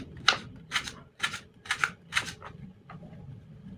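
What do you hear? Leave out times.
Kitchen knife slicing lemongrass stalks finely on a wooden cutting board.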